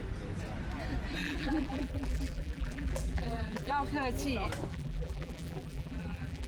碧湖公園, Taipei City - Poet and the public
Poet and the public, Recite poetry
Zoom H6 XY + Rode NT4
Neihu District, Taipei City, Taiwan, 3 August 2014, 10:49